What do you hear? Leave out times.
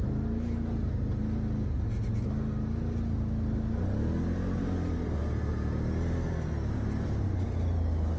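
Can-Am ATV's V-twin engine running while being ridden along a dirt track, heard close up from the handlebars. Its pitch repeatedly rises and falls as the throttle is opened and eased off.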